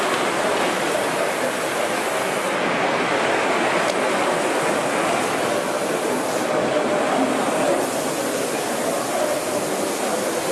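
Steady noisy hubbub of a busy exhibition hall, with a Gauge 1 model train running along the layout track.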